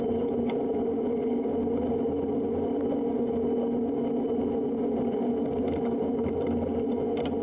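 Quest Kodiak 100's PT6A turboprop engine and propeller running steadily at low idle on the ground, a constant even drone.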